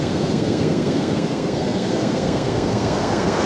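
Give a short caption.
Sea surf breaking on a sandy beach.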